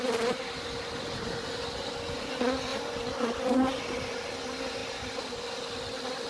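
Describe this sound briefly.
A swarm of honeybees buzzing close by over a steady hum, with individual bees flying past the microphone in several short, louder buzzes.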